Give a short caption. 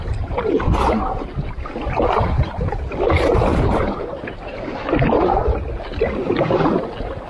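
Paddle strokes pulling a solo pack canoe through lake water.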